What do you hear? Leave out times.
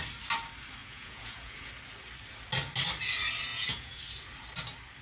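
Cooked fusilli being added to a stainless steel sauté pan, with a metal utensil knocking and clattering against the pan in several short groups, over a steady sizzle of tomato sauce simmering in the pan.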